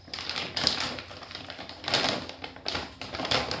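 Plastic groundbait bag being torn open by hand: crinkling and tearing of the plastic packaging in several short, irregular bursts.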